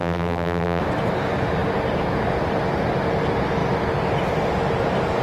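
ACA Banshee outdoor warning siren sounding one steady, unwavering tone during a siren test, over a rough low rumble.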